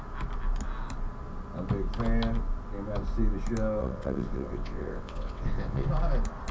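Computer keyboard keys clicking in short irregular runs, as used for editing shortcuts, under faint talking voices.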